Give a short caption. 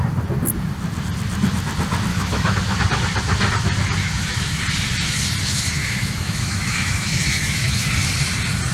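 Steam locomotive hauling a train of passenger coaches past at a distance: a steady rumble with the hiss of its exhaust and steam.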